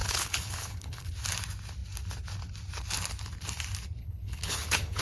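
Small plastic zip bags of square diamond-painting drills crinkling as they are handled, in irregular faint crackles, with a short pause about three and a half seconds in.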